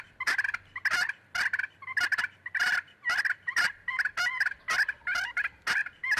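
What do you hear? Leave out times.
Fighting-purr turkey calling.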